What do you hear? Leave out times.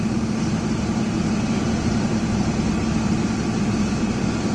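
A Ford 6.8L Triton V10 truck engine runs steadily under load from the hydraulic pump, with a steady high whine as the Altec TA37M boom is raised and extended. The whine dips slightly in pitch a couple of times.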